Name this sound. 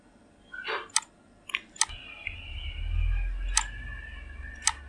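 computer mouse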